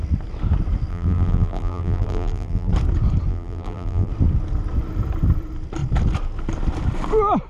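Enduro mountain bike running fast down a dirt forest trail: a loud, steady rumble of tyres on rough ground and wind noise, broken by a few sharp knocks and rattles from bumps.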